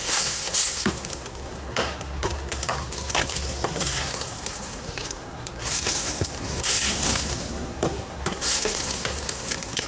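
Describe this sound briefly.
Hammer knocking and scraping inside a hole in an old cinder block, breaking out loose sand fill, roots and an old bird's nest, with crumbled debris falling down the wall. Irregular knocks and gritty scraping: the loose material is being cleared out before the block is patched.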